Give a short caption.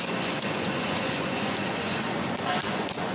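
Fox squirrel gnawing through a branch.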